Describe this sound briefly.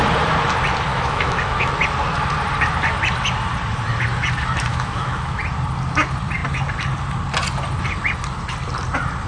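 Ducklings calling while they paddle and dabble in a shallow plastic wading pool, with water splashing throughout. A few sharper splashes or knocks stand out.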